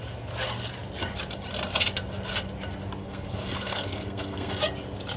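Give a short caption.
Irregular scrapes and rubs of hands and sneakers gripping and sliding on playground climbing poles, with scuffs on wood-chip ground.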